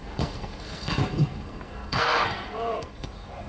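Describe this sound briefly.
Footballs struck hard in shooting practice.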